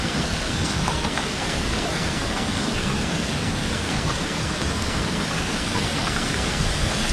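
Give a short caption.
Shallow babbling brook running over a stony bed: a steady rush of water with small splashes and gurgles.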